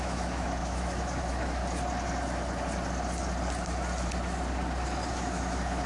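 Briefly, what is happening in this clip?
Engine of a lattice-boom crawler crane running steadily, a constant low hum.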